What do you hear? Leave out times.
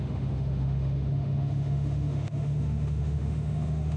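Interior of a Volvo B7TL double-decker bus on the move, its six-cylinder diesel engine giving a steady low rumble.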